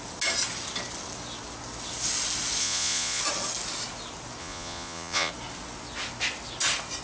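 Metal spatula clicking and scraping on metal grill grates as grilled cheese sandwiches are flipped, a few sharp clicks over a soft sizzle of bread and cheese frying on the hot grate.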